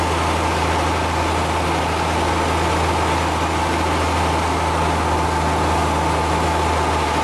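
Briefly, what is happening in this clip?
Light aircraft cabin noise during landing and rollout.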